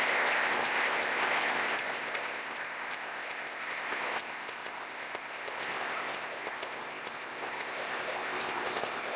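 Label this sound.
crowd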